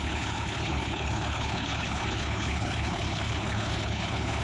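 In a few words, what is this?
tractor engine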